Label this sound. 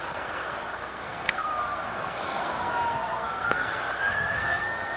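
siren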